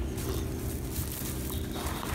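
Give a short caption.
Puppies' paws scuffling and patting on loose gravel, with scattered small clicks, over a steady low motor drone in the background.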